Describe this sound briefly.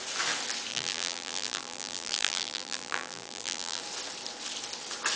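Plastic cling wrap crinkling and crackling in short, irregular rustles as it is peeled off a cut melon half.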